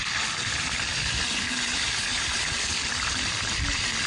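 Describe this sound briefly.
Flour-dusted whole fish frying in hot oil in a wide metal pan over a wood fire: a steady sizzle with bubbling oil.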